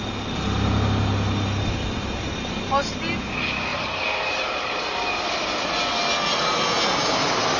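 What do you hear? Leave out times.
Boeing 717 taking off, heard from the cockpit.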